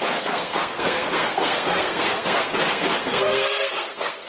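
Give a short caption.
Narrow-gauge steam tank locomotive 1047 running, its exhaust chuffing in an even, rapid rhythm with steam hiss.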